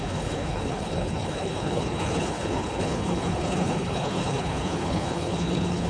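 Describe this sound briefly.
Steady jet-airliner noise: a constant high whine over a low engine drone.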